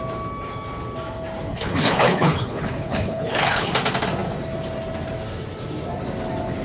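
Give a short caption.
A long container freight train rolling slowly past, its wheels clattering on the rails.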